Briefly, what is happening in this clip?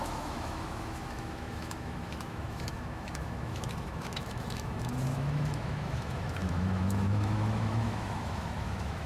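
Road traffic noise.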